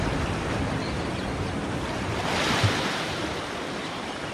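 Sea swell washing against a rocky shore ledge, with wind on the microphone; one surge of wash swells up about two and a half seconds in.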